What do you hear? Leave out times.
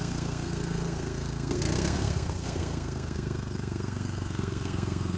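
Honda GX140 four-stroke single-cylinder engine on a snowblower being pull-started by its recoil cord.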